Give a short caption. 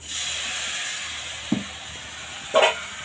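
Thin rice-and-urad-dal batter sizzling as it meets a hot, oiled metal pan.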